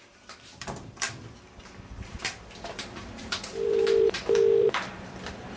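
British telephone ringing tone heard down a phone line while a call is being placed: a double "ring-ring" of two steady low tones, starting about three and a half seconds in. Before it come a series of sharp clicks.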